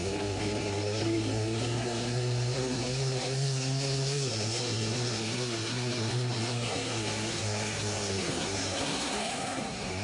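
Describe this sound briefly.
An International Harvester pulling tractor's diesel engine running flat out under load while dragging a weight-transfer sled. Its pitch sags slowly as the load builds.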